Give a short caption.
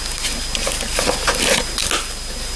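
A metal blade cutting through a log of polymer clay onto a hard work surface.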